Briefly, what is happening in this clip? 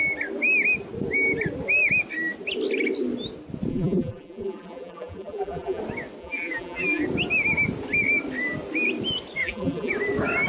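A mixed flock of young chicken chicks and ducklings peeping, many short high cheeps overlapping, over lower repeated calls of older birds.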